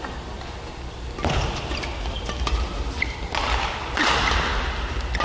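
Badminton rackets striking a shuttlecock in a fast doubles rally: about four sharp hits, the loudest about four seconds in. Between the hits come short squeaks of shoes on the court floor, over a steady low hum in the hall.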